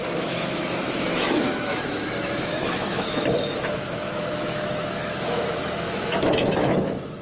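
Tractor-mounted hay mower rattling steadily as it swings down from its raised transport position, with a few metallic clunks about one and a half and three and a half seconds in and a louder burst of clunks near the end.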